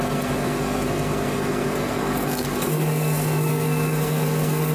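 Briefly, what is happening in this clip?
Steady electric hum of a mobile grooming van's equipment. A water pump's deeper drone cuts in while the bath sprayer is running and cuts out when it stops, several times.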